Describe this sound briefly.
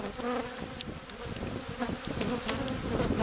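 A dense swarm of honeybees buzzing around an opened hive, a steady droning hum with bees passing close by. A few sharp knocks come through the hum.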